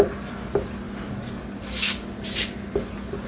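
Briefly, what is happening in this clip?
Marker pen writing on a whiteboard: irregular light taps as the tip meets the board.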